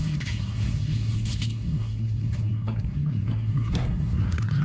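Rice being washed by hand in a metal pot of water, with scattered light splashes and scrapes. Under it, a boat engine hums steadily.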